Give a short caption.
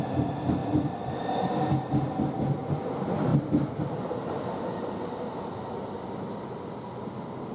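Southeastern Class 395 high-speed electric train departing and accelerating.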